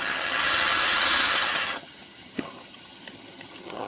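Long airy hiss of a vape draw through the OBS Engine Nano single-coil rebuildable tank with its top airflow open. The hiss cuts off sharply about two seconds in, and a single click follows.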